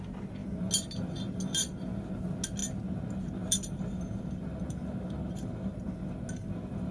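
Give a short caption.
Forged steel tong halves clinking and tapping against each other and a steel bending-jig block as they are handled and fitted together: scattered light metallic clinks over a steady low hum.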